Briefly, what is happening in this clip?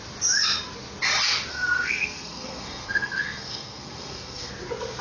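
Pet parrot whistling.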